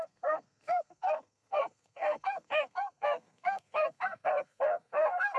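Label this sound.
beagle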